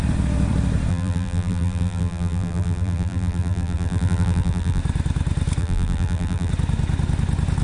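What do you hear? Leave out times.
Yamaha XVS1300CU Stryker's V-twin engine running as the motorcycle rides at low speed.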